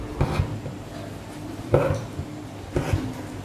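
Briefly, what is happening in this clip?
Hand embroidery in long-and-short stitch.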